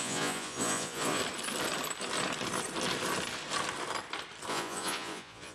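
Loose metal bolts, screws and washers clinking and rattling as they are tipped from a plastic bag onto a plywood bench and raked through by hand, with a short lull near the end.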